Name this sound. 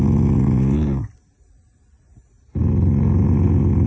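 dog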